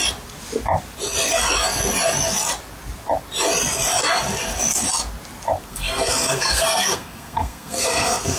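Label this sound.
draw knife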